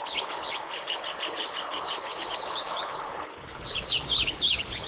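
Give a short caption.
Plumbeous seedeater (patativa) singing.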